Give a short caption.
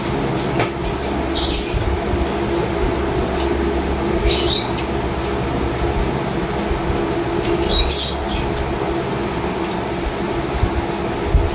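Mukbang eating sounds.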